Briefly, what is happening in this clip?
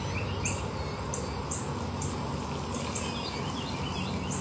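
Garden hose spray nozzle spraying water in a steady hiss onto a skinned rabbit carcass and tree bark.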